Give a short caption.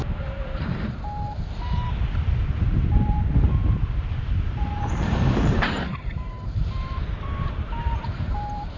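Wind rushing over the microphone in paraglider flight.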